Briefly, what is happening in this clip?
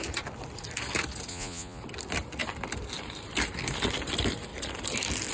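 Thin sheet of ice glazing a car's hood cracking and crunching as fingers press and push it off the paint: a string of irregular crackles and snaps.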